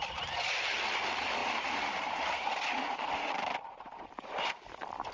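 Strike Master Lite Flite 8-inch ice auger, driven by a Milwaukee Fuel 2804 brushless drill, boring through lake ice: a loud, steady scraping hiss of the blades cutting ice that stops suddenly a little under four seconds in. A brief second burst comes about a second later.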